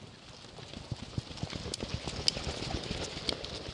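Rapid snowshoe footsteps in snow, a quick run of short thuds that grows louder as the snowshoer comes closer, with a few sharp clicks among them.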